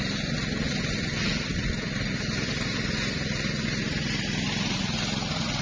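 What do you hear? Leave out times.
Small petrol engine of a portable rice thresher running at a steady speed.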